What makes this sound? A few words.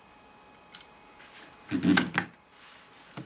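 rifle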